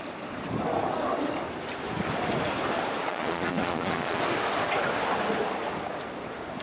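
Wind buffeting the microphone over sea water washing and lapping, swelling louder through the middle, with a few faint wavering tones mixed in.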